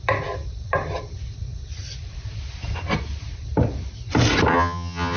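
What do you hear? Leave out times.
A wooden spatula scraping and rubbing across a ceramic-coated frying pan, pushing melting butter around in short strokes.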